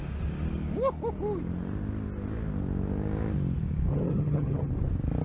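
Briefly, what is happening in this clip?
Dirt-bike engine running while riding through a shallow rocky stream.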